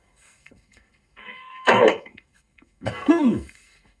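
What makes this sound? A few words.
throat clearing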